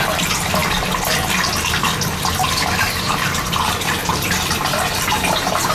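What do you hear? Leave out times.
Hot-spring water pouring steadily from a spout into a bath, with a constant splashing trickle.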